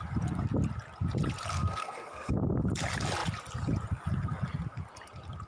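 Shallow seawater sloshing and lapping in uneven surges, with a louder rush of water lasting about a second, two seconds in.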